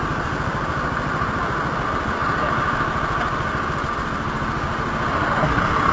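Motorcycle engine running steadily at low revs, getting a little louder near the end.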